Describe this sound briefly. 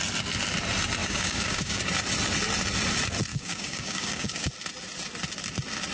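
Stick-welding arc crackling and sputtering steadily, with a few brief dips in level.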